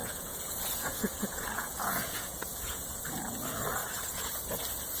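Puppies making small dog sounds as they play-fight, including two short pitched yips close together a little over a second in.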